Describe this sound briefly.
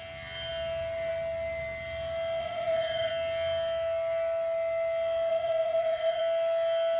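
Bansuri, a bamboo transverse flute, holding a single long, steady note in raag Patdeep over a soft steady drone.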